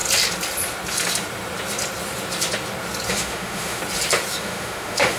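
Scattered light knocks, steps and rustles of someone moving about a small room and handling a plastic-wrapped food tray, over a steady low hum.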